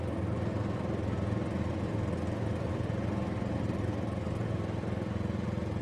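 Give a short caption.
Diesel engine of a Liebherr R 984 crawler excavator running steadily as the machine works onto a lowboy trailer.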